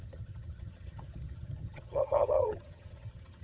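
Low rumble of wind and water around the boat, with a short, high-pitched voice exclamation about two seconds in.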